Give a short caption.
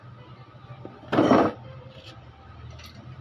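Metallic clinks and knocks of a lug wrench being fitted to and worked on a car wheel's lug nuts, with loosened nuts set down on the concrete floor. About a dozen separate sharp strikes.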